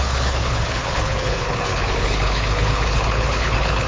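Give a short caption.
International Harvester 1256 tractor's diesel engine running steadily.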